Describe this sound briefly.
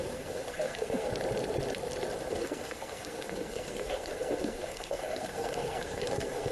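Underwater water noise heard by a submerged camera.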